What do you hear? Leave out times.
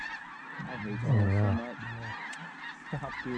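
Snow geese calling en masse: a dense, continuous chorus of overlapping high yelping honks.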